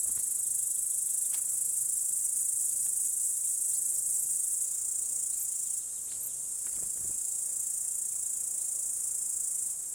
Seliste crickets and birds
evening crickets and bird sounds
Pärnumaa, Estonia, 18 July